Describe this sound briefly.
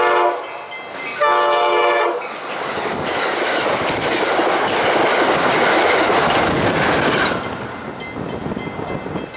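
Locomotive air horn sounding the grade-crossing signal, two long blasts, a short one and a long one, over the steady rapid clanging of a crossing warning bell. After the last blast the train passes.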